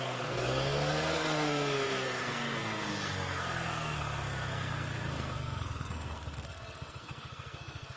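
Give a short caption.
Honda PCX 150 scooter's single-cylinder engine idling.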